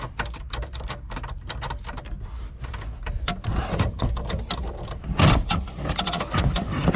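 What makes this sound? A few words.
handling noise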